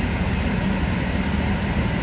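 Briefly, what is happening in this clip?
Steady hum of a car idling with its heater fan blowing, heard from inside the cabin while it warms up in the cold.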